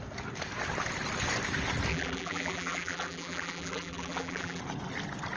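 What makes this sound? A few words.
dog splashing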